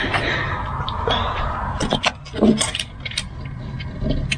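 Small metal parts clinking and jingling as they are handled, with a few sharp clicks, the loudest about two seconds in.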